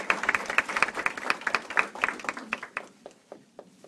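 Audience applauding: dense, irregular hand-clapping that thins to a few scattered claps about two and a half seconds in, then stops.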